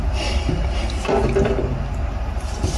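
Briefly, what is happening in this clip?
Handling noise from a paper-pulp egg carton of silkworm cocoons being moved about on a table.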